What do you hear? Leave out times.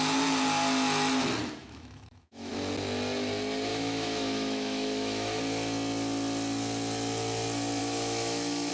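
Pulling trucks' engines running at full throttle while dragging a weight-transfer sled.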